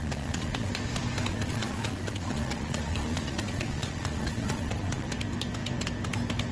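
Gloved hands kneading ground meat for hamburg steak in a stainless steel bowl: quick, irregular wet slaps and squishes, several a second. Under them runs a steady low machine hum.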